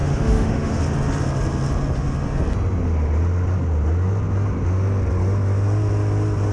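Snowmobile engine running, then dropping to a lower, steady idle about three seconds in as the sled slows and stops.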